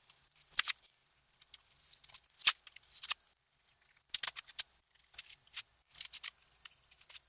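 A thin spatula blade scraping under old pastedown paper and prising it dry off a book cover's board: short, irregular scratchy strokes with small rips of paper, the sharpest about half a second in and near two and a half seconds in.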